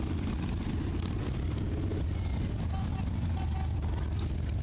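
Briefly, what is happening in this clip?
A steady stream of motorcycles, many of them Harley-Davidson V-twin cruisers and touring bikes, riding past at low speed, their engines running loud and low without a break.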